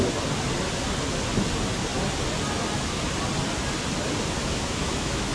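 Waterfall pouring down a rock face into a shallow pool: a steady, even rushing noise.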